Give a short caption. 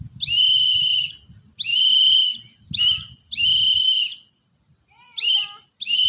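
Scout whistle blown in Morse code: a series of short and long blasts at one steady high pitch, grouped letter by letter with pauses between the groups.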